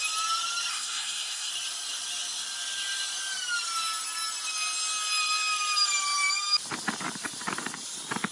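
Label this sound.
band saw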